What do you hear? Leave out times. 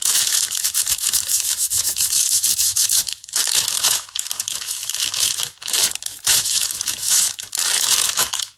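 Thin, wrinkled paper crinkling and rustling under fingertips as it is rubbed down onto an inked gel printing plate to pull the print, in irregular strokes with a few short pauses.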